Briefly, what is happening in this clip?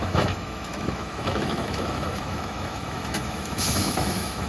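Mack LEU garbage truck's diesel engine running steadily at the curb.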